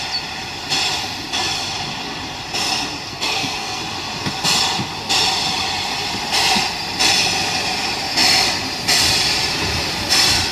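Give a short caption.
Stroudley A1X 'Terrier' 0-6-0 tank locomotive working slowly under steam.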